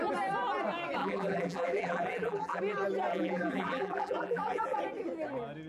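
Several people talking over each other at once: lively, overlapping group chatter with no single voice standing out.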